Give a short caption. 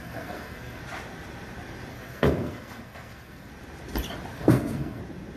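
Bowling alley ambience.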